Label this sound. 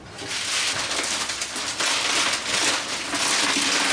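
plastic wrapping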